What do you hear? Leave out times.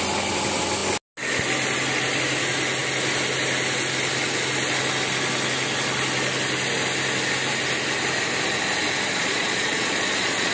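Band sawmill running, a loud steady machine drone of motor and saw blade.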